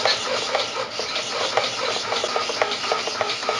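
Two small RC hobby servos moving in short, irregular spurts of buzzing and clicking as the control surfaces are worked, over a steady hiss. They run on a falling supply voltage near 3 volts.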